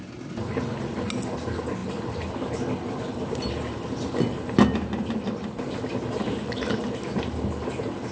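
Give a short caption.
Beef-bone and carrot soup being ladled from a steel pot onto a plate with a plastic ladle: liquid sloshing and pouring, with a few short knocks of the ladle against the pot, over a steady low background hum.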